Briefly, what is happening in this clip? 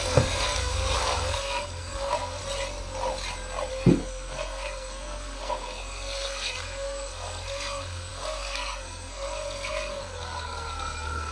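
Handheld electric scrubber running with a steady, slightly wavering whine, its fluffy pad rubbing over kitchen tiles.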